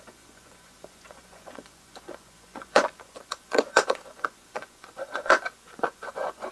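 Cardboard box and clear plastic packaging being handled and pried at: scattered light clicks and crinkles, with sharp taps about three, four and five and a half seconds in. The packaging holds a small model locomotive firmly in place.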